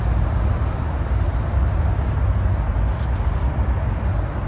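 Steady outdoor background noise: a low rumble with a hiss above it, like distant road traffic.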